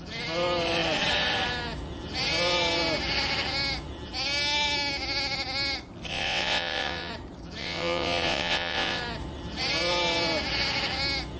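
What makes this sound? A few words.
sheep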